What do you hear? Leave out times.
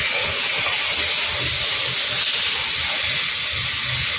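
Steady high hiss, with faint clinks and knocks as loosened bolts are taken out of an aluminium gearbox casing by hand.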